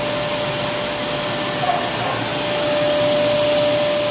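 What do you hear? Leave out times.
WAP GTW 10 1400-watt wet-and-dry vacuum cleaner running steadily with a constant whine, its floor nozzle sucking water off wet tiles. The level swells gently now and then.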